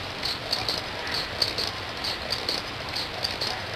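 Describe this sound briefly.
Single-cylinder pneumatic Lego engine running off compressed air.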